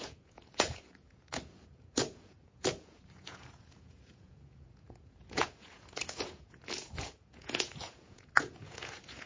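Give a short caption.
A large lump of thick slime being squeezed, stretched and kneaded by hand, giving irregular sharp pops and crackles, some in quick runs.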